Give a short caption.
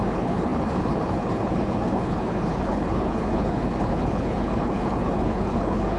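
Steady cabin noise of a Boeing 777-200ER in flight: the even hum of the engines and airflow, with a few faint clicks.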